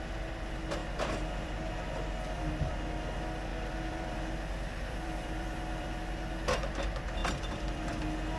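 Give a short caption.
Timber truck engine running the hydraulic pump of its truck-mounted timber crane during log unloading: a steady mechanical hum with a few held whining tones, which shift slightly as the crane moves.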